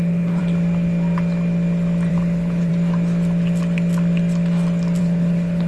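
A steady low electrical hum, with faint small wet clicks of a dog licking and nibbling durian flesh from the husk.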